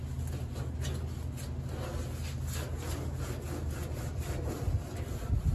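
Cloth rag scrubbing back and forth over the sanded steel underside of a 1960 Cadillac hood, a quick run of scratchy rubbing strokes about two a second, cleaning the metal with acid rust remover after sanding. A few heavier low thumps come near the end.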